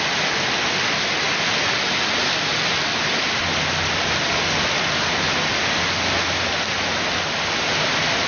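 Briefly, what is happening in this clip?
Heavy rain pouring steadily onto a wet road and roofs, a dense, even hiss.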